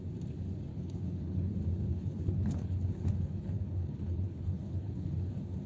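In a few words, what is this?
car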